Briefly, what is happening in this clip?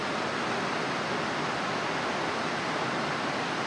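Steady, even rushing of running water with no breaks or changes.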